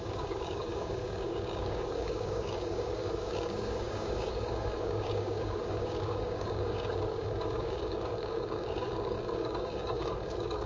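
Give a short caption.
Steady rush of wind on a handlebar-mounted camera's microphone, with road rumble from a road bicycle rolling on asphalt.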